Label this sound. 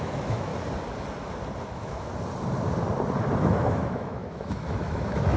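sea waves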